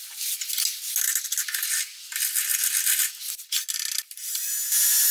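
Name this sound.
wood lathe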